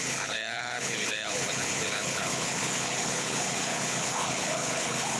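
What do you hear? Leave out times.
Small engine mounted on a bore pile drilling rig running steadily at a constant speed.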